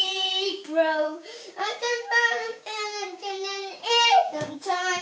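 A five-year-old boy singing unaccompanied, holding notes that step up and down in pitch, with short breaks between phrases.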